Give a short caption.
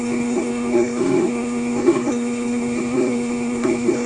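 Electric potter's wheel motor humming steadily as the wheel turns.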